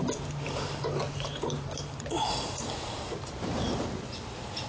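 Slippery wet clay being pressed and rubbed by hands on the head of a turning treadle pottery wheel while it is centered, with scattered small clicks and a dull knock about four seconds in.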